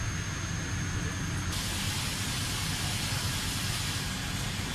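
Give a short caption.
WFL M60 CNC mill-turn machine running a turning operation.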